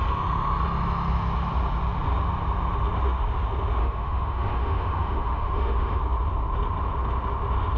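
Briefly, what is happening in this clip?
Motorcycle running at a steady pace while riding, with the engine and wind and road noise.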